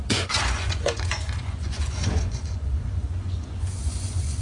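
Soldering flux sizzling as a soldering iron is held to the terminal of a small DC motor: a soft high hiss begins near the end, after a few small clicks of handling. A low steady hum lies underneath throughout.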